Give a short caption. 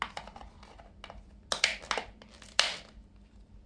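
Hard plastic toy tea-set pieces clacking against each other and the tabletop as they are handled.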